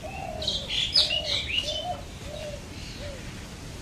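Birds chirping: a cluster of short, high chirps, loudest about a second in, over lower curved call notes that repeat about every half second, like the cooing of doves.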